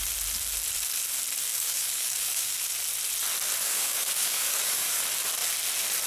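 Chilli chicken gravy boiling in a frying pan, a steady hiss, while it is stirred with a wooden spoon. The hiss grows a little fuller about halfway through.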